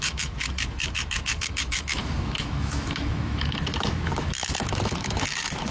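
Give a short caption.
Hand ratchet wrench clicking as a nut is run down onto a cable terminal on an outboard starter.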